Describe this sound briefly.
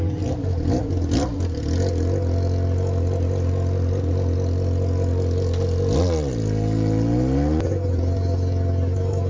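Yamaha XJ6's inline-four motorcycle engine idling loud and steady through a muffler-less straight pipe.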